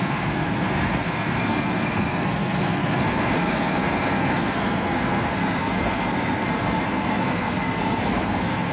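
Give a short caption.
Steady drone of parked airliners and ground service equipment on an airport apron at night: a low rumble with a constant high whine over it.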